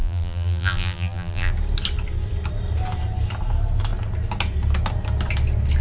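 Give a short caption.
Water dripping and splashing as a plastic bag of water is tipped out through a fish net into a stainless steel bowl: a run of small, irregular drips and splashes over a steady low hum.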